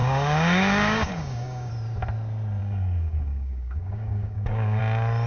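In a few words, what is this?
car engine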